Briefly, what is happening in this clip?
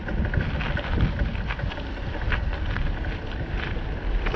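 Tyres rolling over a thin layer of snow on a paved path: a steady crunching hiss with many small crackles and rattles, and wind rumbling on the microphone.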